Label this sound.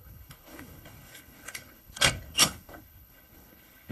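truck cab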